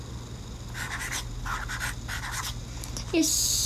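Pen writing on a small paper notepad: short scratchy strokes in bursts, followed near the end by a sudden louder rustling burst of paper handling.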